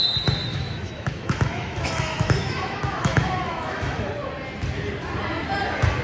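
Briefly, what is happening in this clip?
A volleyball bouncing on a hardwood gym floor before a serve.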